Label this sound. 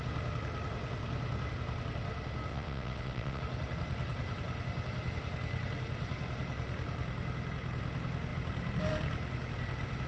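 tractor engine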